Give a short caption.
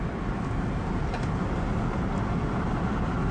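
Steady road noise inside a moving car's cabin at about 30 mph: engine, tyre and wind drone.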